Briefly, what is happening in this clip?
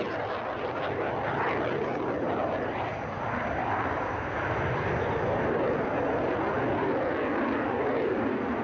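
Loud, steady jet roar of a Saab JAS 39 Gripen fighter's single Volvo RM12 turbofan as it flies a display overhead.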